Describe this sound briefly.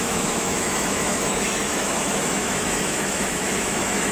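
CNC vertical milling machine cutting metal under flood coolant: a steady, dense machining noise of spindle, cutter and coolant spray, with a steady high whine through it. The spindle is run by a VFD fitted in place of its original servo drive, and the machine is cutting normally.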